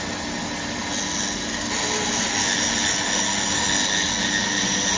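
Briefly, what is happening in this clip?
Bandsaw running steadily with its blade cutting through a thin wooden board, a high hiss over the machine's hum.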